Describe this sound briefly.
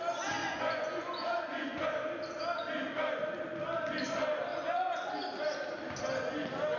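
Live basketball game sound in a gym: the ball bouncing on the hardwood court among players' and benches' untranscribed shouts, all echoing in the large hall.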